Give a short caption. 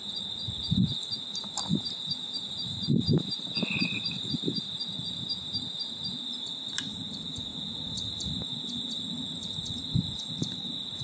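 Crickets trilling steadily on one high pitch.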